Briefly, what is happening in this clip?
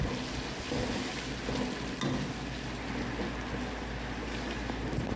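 Beef and vegetable gravy sizzling in a nonstick pot as it is stirred with a wooden spatula, with a few short knocks of the spatula against the pot.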